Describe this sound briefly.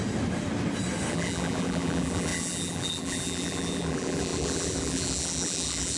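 Double-stack intermodal well cars rolling past close by: a steady rumble of steel wheels on rail.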